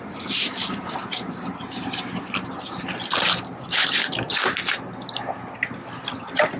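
Aluminium foil food wrapper crinkling and rustling in a few short, sharp bursts as it is handled, faint against quiet outdoor background.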